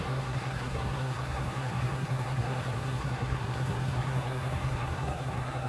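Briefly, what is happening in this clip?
2016 Ford Mustang Shelby GT350's 5.2-litre flat-plane-crank V8 idling steadily, an even low engine hum with no revving.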